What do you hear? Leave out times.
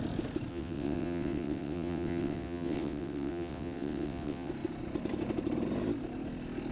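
Dirt bike engine running under changing throttle on a trail ride, revving up and easing off, with occasional knocks and rattles over rough ground.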